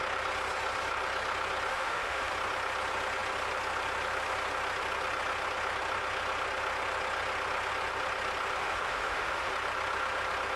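ZIL-5301 'Bychok' truck's diesel engine idling steadily with the hood up.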